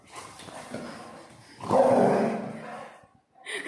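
A yellow Labrador retriever gives one loud, drawn-out bark about two seconds in, with quieter sounds before it.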